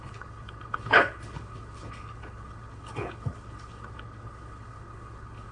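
Maltese puppy giving one sharp, loud yip about one and a half seconds in and a shorter, weaker one a couple of seconds later, with small scattered ticks over a faint steady hum.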